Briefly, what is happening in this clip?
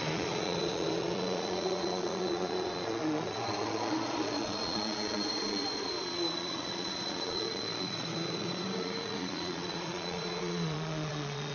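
Bissell PowerForce upright vacuum cleaner running on a thick shag rug, with a steady high whine over the motor's hum.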